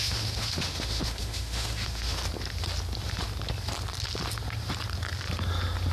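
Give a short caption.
Footsteps walking along a dirt trail covered in dry leaves, the leaves crunching and crackling underfoot at walking pace, over a steady low rumble.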